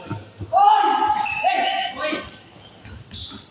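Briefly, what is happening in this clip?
A basketball bouncing again and again on a concrete court during a game, with players' voices calling out over it.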